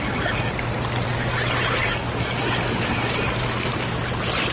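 Steady rushing of river water below a dam, with a steady low hum underneath.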